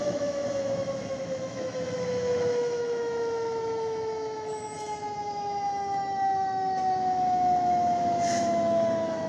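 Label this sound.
siren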